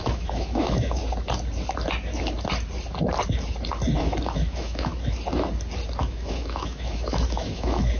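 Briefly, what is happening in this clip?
Border collie chewing and crunching on something hard.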